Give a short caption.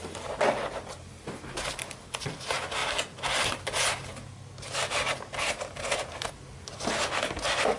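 Folded cardstock parts of an origami combination lock being turned and slid by hand: papery rubbing and scraping with small clicks.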